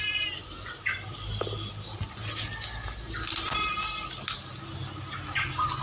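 Birds chirping, broken by several sharp clicks, the loudest about three and a half seconds in, over a faint low hum.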